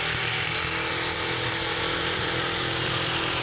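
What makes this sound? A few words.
tractor engine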